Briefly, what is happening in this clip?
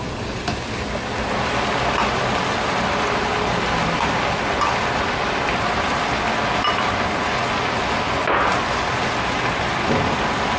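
Diced potato, carrot and onion frying and being stirred in a nonstick wok with a plastic spatula, with scattered knocks and scrapes of the spatula against the pan.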